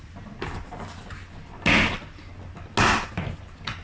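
The stiff cardboard door of an advent calendar being forced open: two sharp cracks of tearing cardboard about a second apart, with a few fainter scrapes around them.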